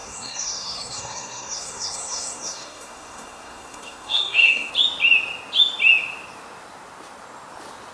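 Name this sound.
songbird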